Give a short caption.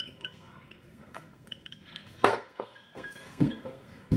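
Clinks and knocks of a drinking glass and tableware on a table.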